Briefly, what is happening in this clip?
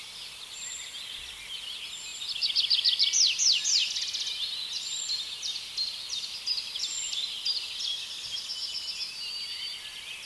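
Birds calling in the surrounding trees: repeated rapid trills and high chirps run on throughout.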